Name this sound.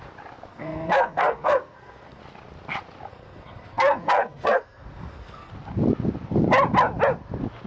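dog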